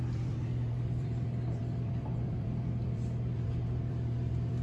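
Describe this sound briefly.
Steady low background hum at an even level, with several faint steady tones above a strong low drone.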